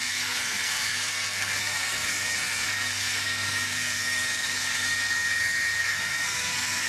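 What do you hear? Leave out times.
Woodworking rip-saw machine running and sawing a wooden board: a steady, dense high hiss of the blades in the wood over the machine's even hum.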